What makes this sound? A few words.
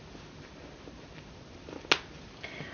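clothing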